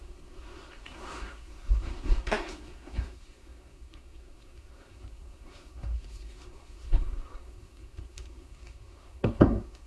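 Scattered clicks, knocks and brief scrapes of hands and a small tool working on a mobility scooter's electric brake unit, with a firmer knock near the end.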